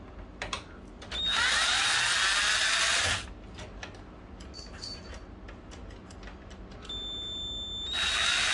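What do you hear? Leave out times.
Electric screwdriver backing out the screws that hold the fuser unit in a Brother HL-2270DW laser printer.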